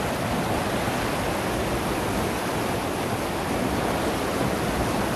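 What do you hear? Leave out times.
Swollen river in spate, running high and fast after days of persistent rain: a steady rush of churning white water.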